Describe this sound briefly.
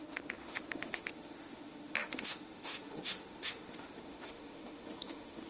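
Wombat joey suckling milk from a syringe teat.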